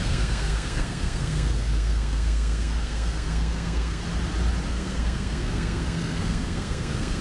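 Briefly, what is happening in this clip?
Steady rain hissing with city street traffic under it.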